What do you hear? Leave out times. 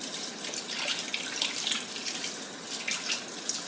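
Kitchen tap running into a stainless-steel sink, water splashing unevenly as a raw chicken piece is rinsed under the stream.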